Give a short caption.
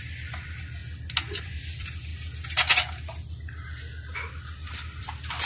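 Scattered clicks and knocks of the hard plastic EPIRB float-free bracket and its small metal parts being handled and set back together, over a steady low hum.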